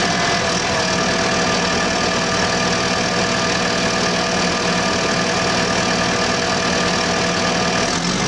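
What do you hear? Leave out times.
Caterpillar D4K bulldozer's diesel engine running steadily during start-up, while the hydraulics are cycled to work the ripper and blade.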